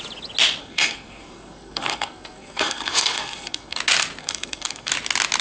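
Paper or plastic packaging crinkling and rustling in short bursts as it is handled at a table, after two sharp clicks about half a second in.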